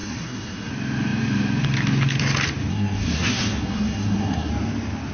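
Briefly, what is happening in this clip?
A paper workbook page being turned.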